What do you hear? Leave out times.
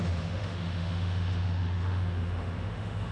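A motor vehicle engine idling nearby, a steady low hum.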